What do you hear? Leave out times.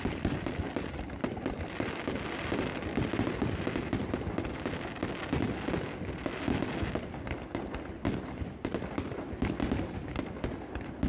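Aerial fireworks display.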